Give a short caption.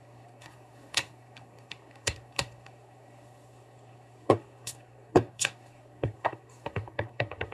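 Scattered clicks and knocks of a clear acrylic stamp block and craft supplies handled on a desk.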